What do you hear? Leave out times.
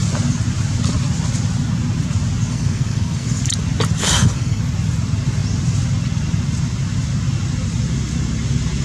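Steady low rumble of a motor vehicle engine running.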